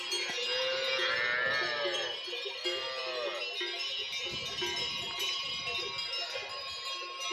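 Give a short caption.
Many neck bells on a herd of zebu cattle clanging and ringing together as the animals walk past, a continuous overlapping jangle.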